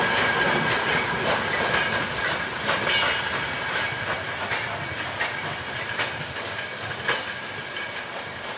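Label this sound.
freight train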